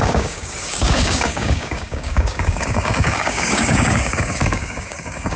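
Irregular crunching and knocking of movement over dry twigs and pine needles on a forest trail, with a loud thump about a second in.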